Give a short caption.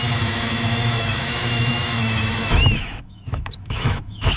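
Cordless drill with a hole saw cutting through a boat's cabin wall.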